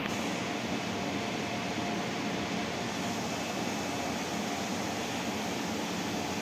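Offset printing machinery running: a loud, steady mechanical rush with a faint steady whine in it.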